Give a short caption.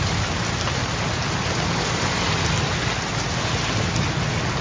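Heavy rain falling steadily, an even hiss with no breaks.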